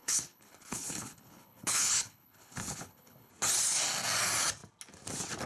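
A knife blade slicing through a sheet of paper in several separate strokes, each a short papery hiss. The longest stroke comes about three and a half seconds in and lasts about a second. The blade is the Boker Magnum Peewee's thin, full-flat-ground blade, and the paper cutting is a test of its out-of-the-box sharpness.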